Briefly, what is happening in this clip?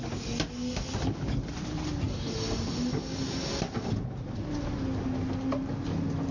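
McNeilus rear-loader packer cycling: the hydraulics drive the packing panel through its stroke with a steady whine that wavers in pitch, over clanks and rattles of the steel panel and hopper.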